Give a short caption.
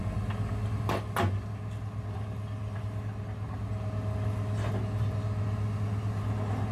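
New Holland E245 crawler excavator's diesel engine running steadily as it loads demolition rubble into a dump truck, with occasional sharp knocks and clatters of broken masonry.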